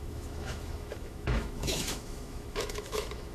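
Frozen chicken tenders set down one by one onto a multi-cooker's steaming tray: one solid knock about a second in, then a few lighter taps and clicks.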